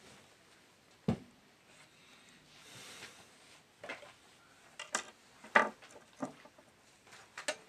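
Handling noise as an appliance's power cable and a small knife are worked by hand: about half a dozen separate light clicks and knocks, the sharpest about a second in and near six seconds.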